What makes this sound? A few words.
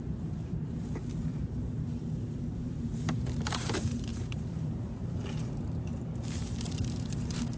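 paper bag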